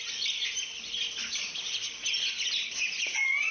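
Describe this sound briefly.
Ducklings and chicks peeping constantly in a dense high chatter while being fed grain.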